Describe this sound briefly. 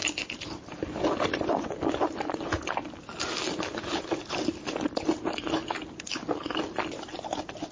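Close-miked eating sounds: crisp, loud crunches and chewing as Hot Cheetos-coated crab legs and cheese sticks are bitten into.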